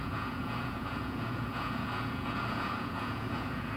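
Ghost-hunting spirit box scanning through radio frequencies: steady static chopped into rapid short fragments.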